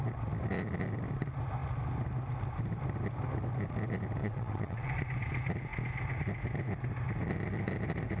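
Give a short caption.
Wind rushing over an action camera's microphone on a road bike descending at speed: a loud, steady rush. A higher whirring sound comes and goes a few times.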